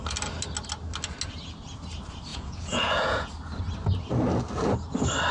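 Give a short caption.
Hand work on a car's oil drain plug with a wrench: scattered small metal clicks and knocks as the plug is loosened.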